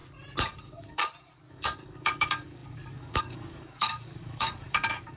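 Hand hammer striking a red-hot steel bar, cut from car steering steel, on an anvil: about ten blows at an uneven pace, each with a short metallic ring.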